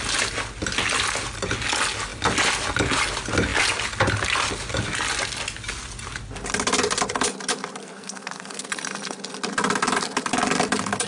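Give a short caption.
Hands kneading, squeezing and pressing slime, giving a steady run of sticky crackles, clicks and small pops.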